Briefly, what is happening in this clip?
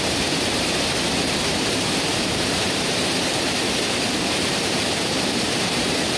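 River water rushing steadily over a two-metre stone bed ramp: a constant whitewater noise.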